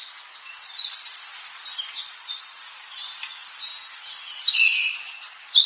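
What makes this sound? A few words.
songbird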